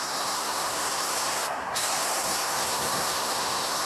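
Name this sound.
spray can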